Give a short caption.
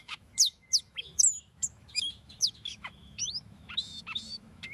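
Asian glossy starling (Aplonis panayensis) singing a varied run of sharp chirps, clicks and whistled notes.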